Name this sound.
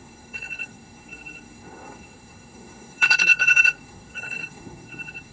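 phone ringtone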